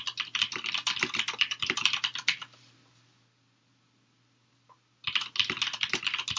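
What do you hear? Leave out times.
Typing on a computer keyboard.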